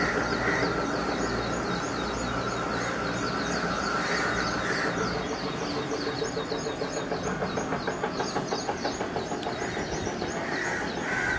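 Birds chirping in quick, steadily repeated high notes over a low rumble.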